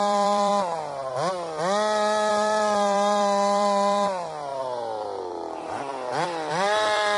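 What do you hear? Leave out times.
Ported, big-bore Holtzfforma 372 two-stroke chainsaw, its ignition timing backed off over suspected pre-ignition.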